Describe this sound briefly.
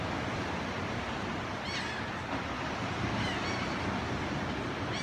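Steady wash of surf and wind.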